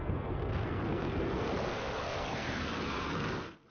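F-16 fighter jet flying past, its jet engine making a loud, continuous rushing noise with a tone that sweeps downward as it goes by. The sound cuts off abruptly near the end.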